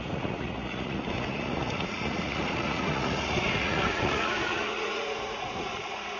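Radio-controlled boat's electric jet drive running at half throttle across the water: a steady rush of water and wind noise. The low rumble drops away about five seconds in, leaving a faint steady hum.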